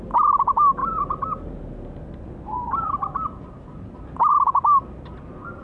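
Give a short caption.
Zebra dove (perkutut) cooing.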